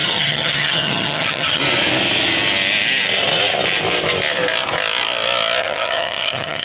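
Dirt bike engines revving hard on a steep climb, their pitch rising and falling.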